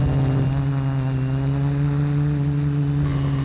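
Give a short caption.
Reptile Aphid X450 quadcopter's electric motors and propellers humming steadily, picked up up close by the action camera riding on the drone.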